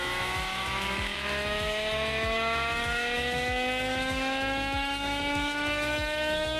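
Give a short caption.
BMW M5's 5.0-litre V10 on a chassis dyno: two quick revs up and down.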